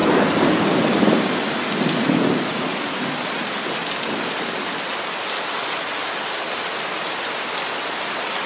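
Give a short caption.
Heavy rain falling steadily on trees.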